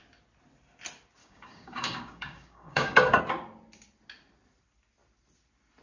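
Metal clanks and knocks from a hydraulic tilt cylinder and its pins being worked loose and lifted off a Kubota tractor's three-point hitch. The knocks come in clusters and are loudest about two and a half seconds in, then stop about four seconds in.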